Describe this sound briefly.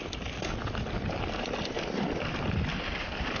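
Mountain bike rolling along a dirt trail: steady tyre noise with scattered clicks and rattles, growing louder as it picks up speed.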